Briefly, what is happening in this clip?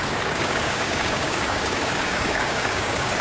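Gorge stream tumbling over rocks and small cascades and waterfalls: a steady rush of water.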